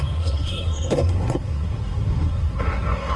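A metal serving ladle clinks against steel food containers a few times, the loudest strike with a short ring just over half a second in. A vehicle horn sounds for under a second near the end, over a steady traffic rumble.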